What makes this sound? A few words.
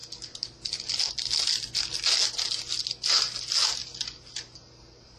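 foil wrapper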